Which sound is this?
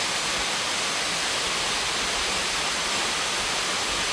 Waterfall loud
creek, river, water, waterfall